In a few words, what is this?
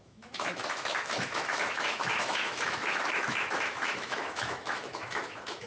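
audience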